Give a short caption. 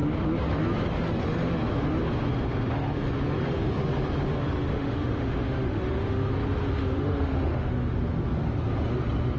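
Snowmobile engine running under the rider at trail speed, its pitch rising and falling with the throttle over a haze of track and wind noise.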